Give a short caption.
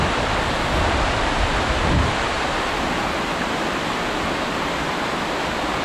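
Waterfall pouring close by: a steady, even rush of falling water.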